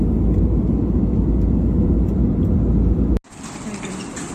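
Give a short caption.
Airliner cabin noise heard from a window seat: the steady, loud noise of the jet engines and rushing air.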